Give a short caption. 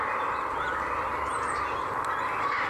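A steady, dense chorus of many waterfowl calling together, with short, high bird calls scattered through it.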